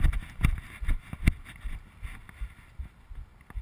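Rubbing and knocking on a chest-mounted action camera as the wearer moves and turns: irregular knocks and scuffs with low rumble, one sharp knock about one and a half seconds in.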